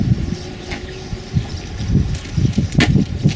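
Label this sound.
microphone noise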